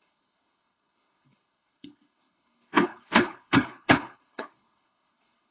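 Plastic deodorant tube full of soft homemade deodorant knocked four times in quick succession on a wooden tabletop, then once more lightly, to settle the mixture and knock out air bubbles.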